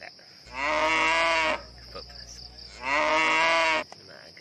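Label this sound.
cow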